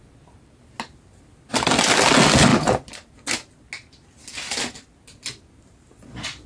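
Toy blind bags and boxes being rummaged through in a cardboard box: foil packets crinkling and items knocking together. A loud rustle comes about one and a half seconds in, then shorter rustles and clicks.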